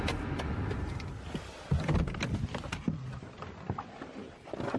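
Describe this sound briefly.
An SUV's door being handled.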